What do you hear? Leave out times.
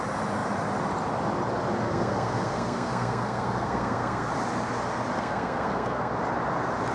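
Jet airliner engines at takeoff: a departing twin-engine jet climbing away with a faint engine tone.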